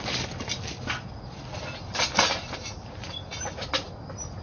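Rustling of the phone being handled against clothing, with scattered clicks and knocks and one louder knock about two seconds in.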